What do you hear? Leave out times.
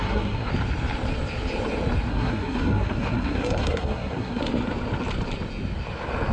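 Mountain bike descending a dry dirt and rock trail at speed: wind buffeting the action camera's microphone, tyres rolling over loose dirt, and the bike knocking and rattling many times over bumps.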